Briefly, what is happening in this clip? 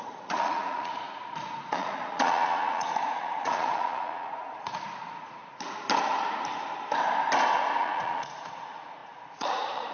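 A racquetball being hit by racquets and smacking off the court walls and floor, each hit ringing with a long echo in the enclosed court.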